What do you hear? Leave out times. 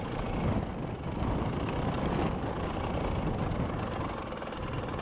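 Enduro motorcycle engine running as the bike is ridden down a rough dirt trail, heard close up from the bike itself, loud and continuous with its note and level changing as the rider works the throttle.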